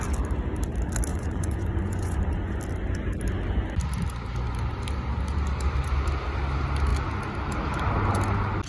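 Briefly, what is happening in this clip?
Wind rumbling on the microphone.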